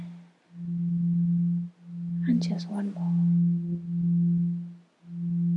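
A steady low pure tone that swells and fades in stretches of about a second and a half, like a meditation drone. About two and a half seconds in there is a deep breath through the mouth.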